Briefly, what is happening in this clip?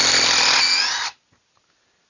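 DeWalt XR 1/4-inch hex impact driver hammering as it backs a lag screw out of a wooden log.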